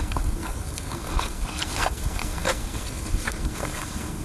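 Steel striker struck repeatedly against chert to throw sparks: a run of sharp, irregular strikes, roughly two or three a second, over a crackling wood fire.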